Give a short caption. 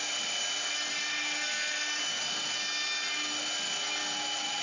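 Two spindles of an ELE2040 multi-spindle CNC router carving MDF: a steady spindle whine over the hiss of the bits cutting the board.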